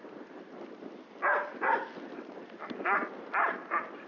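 Alaskan malamute barking: five short barks, two about one and a half seconds in, then three more about half a second apart near the end.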